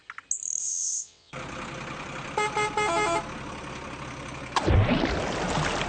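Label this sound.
truck horn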